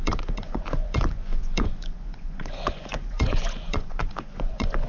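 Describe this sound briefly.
Water lapping and slapping against an inflatable paddleboard close to the microphone, an irregular run of sharp little knocks as the board rocks.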